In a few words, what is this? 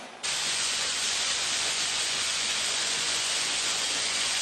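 hiss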